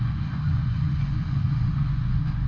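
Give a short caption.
Freight train rolling past: a steady, continuous rumble of freight cars on the rails, deepest in the low range, with no horn or sudden sounds.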